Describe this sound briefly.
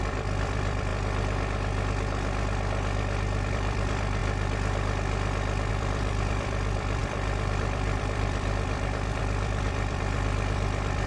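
2007 Dodge three-quarter-ton's 5.9-litre Cummins straight-six turbodiesel idling steadily through 7-inch exhaust stacks, shortly after a cold start at about −14 °F.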